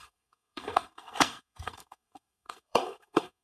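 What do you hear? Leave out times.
Taped cardboard shipping box being torn open by hand: packing tape ripping and cardboard flaps scraping apart, in a run of short, irregular rips.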